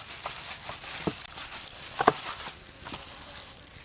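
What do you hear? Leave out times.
Gloved hands working marinade into raw chicken legs on a metal tray, with a few sharp taps against the tray.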